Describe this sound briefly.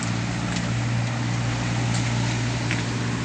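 Outrigger boat's engine running steadily at an even pitch, with a hiss of wind and water over it.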